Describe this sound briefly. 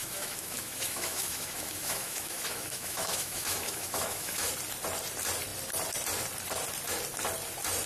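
Thick rava kesari, semolina cooking in sugar syrup, bubbling in a non-stick kadai as a wooden spatula stirs it.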